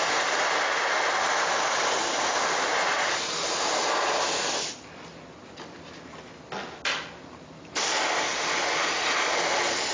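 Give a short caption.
Airbrush spraying leather dye.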